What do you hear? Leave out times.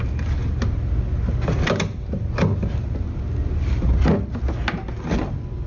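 A metal turbo charge pipe with a silicone coupler being worked loose and snaked out of a BMW N54 engine bay: a run of irregular knocks and scrapes as the pipe bumps and rubs against hoses and engine parts.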